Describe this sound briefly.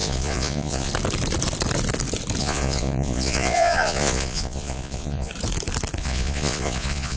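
Wind rushing over the microphone and the rattle of a mountain bike descending fast over a rocky dirt trail, a loud steady rush.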